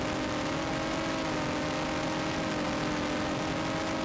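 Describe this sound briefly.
A steady motor hum at one held pitch over a hiss of noise.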